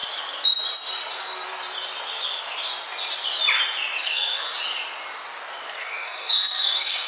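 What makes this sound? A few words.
birds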